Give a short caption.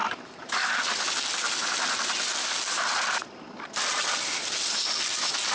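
Garden hose spray nozzle blasting water into a plastic bucket to wash out hardening thinset mortar.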